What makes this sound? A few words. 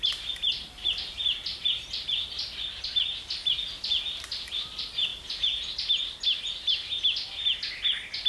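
bird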